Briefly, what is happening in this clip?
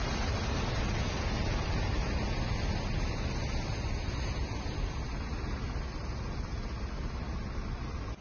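Sea surf breaking and washing on the beach.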